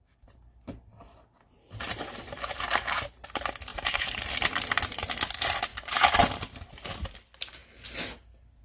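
Foil wrapper of a 2020 Bowman baseball card pack being torn open, crinkling. The crackly rustle starts about one and a half seconds in and stops about a second before the end.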